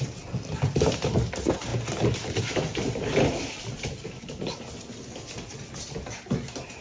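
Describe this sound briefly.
Portuguese Water Dog × Poodle puppies scampering and playing on a hard wooden floor, their claws clicking and pattering quickly.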